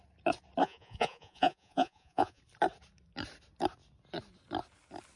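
Pig grunting at close range: about a dozen short grunts in a steady rhythm, two or three a second, the last few a little weaker.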